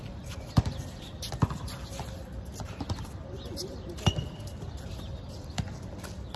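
A basketball bouncing on a concrete court: three loud bounces a little under a second apart at the start, then another about four seconds in, with fainter knocks in between.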